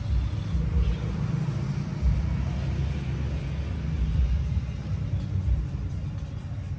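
Low, uneven rumble with a faint hiss above it.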